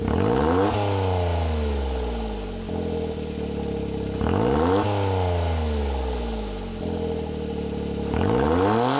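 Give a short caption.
Suzuki Alto Works' three-cylinder turbo engine through a Monster Sport SP-X stainless aftermarket muffler, idling steadily.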